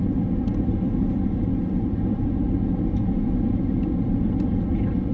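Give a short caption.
Steady cabin noise inside a Boeing 767 in flight on descent: an even, low rumble of the jet engines and rushing air, with a few faint ticks.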